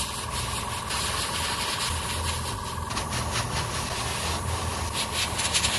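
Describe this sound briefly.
Gravity-feed airbrush spraying a first base coat of paint onto small plastic model parts: a steady hiss of air and paint that swells and eases in short pulses, over a steady hum.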